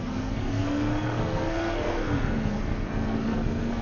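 Pickup truck engine accelerating hard, its pitch rising steadily for about two seconds, then dropping and holding steady as it keeps running under load.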